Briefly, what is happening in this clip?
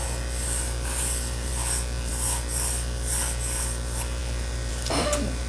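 Graphite pencil sketching on drawing paper.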